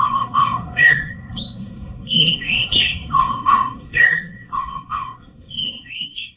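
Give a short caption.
Caged shama (murai batu) singing.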